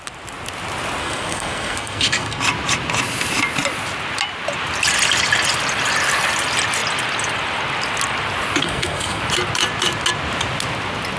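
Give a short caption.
Water poured from a metal water bottle into a stainless steel canteen cup, trickling steadily as the cup fills.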